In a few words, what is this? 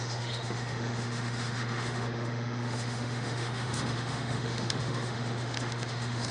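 birds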